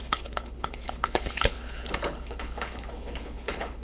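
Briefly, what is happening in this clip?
A deck of tarot cards being shuffled by hand: a run of quick light clicks and flicks of cards against each other.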